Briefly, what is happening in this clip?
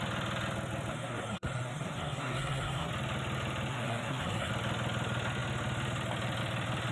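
John Deere 5055E tractor's three-cylinder turbo diesel engine idling steadily.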